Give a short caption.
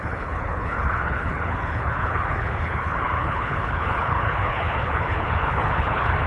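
Boeing 767-300 airliner's twin jet engines during the landing.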